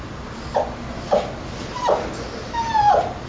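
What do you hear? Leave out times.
Goldendoodle puppy whimpering: a string of short, high whines, many sliding down in pitch, sometimes two or three close together. These are stress calls at being left alone in an unfamiliar place.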